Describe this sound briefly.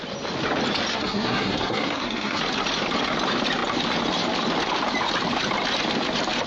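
Stagecoach team and riders galloping on a dirt road.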